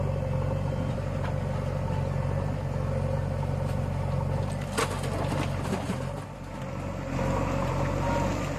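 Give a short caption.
Heavy diesel engine running steadily.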